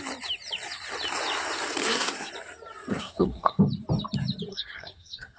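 Banana leaves and a jute sack rustling as a hand lifts them, with birds chirping over and over in short falling notes and a few soft thumps a little past the middle.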